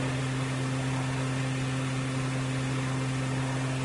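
Steady low hum with an even hiss over it, the background noise of the sermon recording during a pause in the speech.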